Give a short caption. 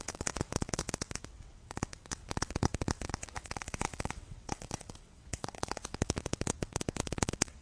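Long fingernails tapping and scratching quickly on a mascara tube: three runs of fast, crisp clicks with short pauses between.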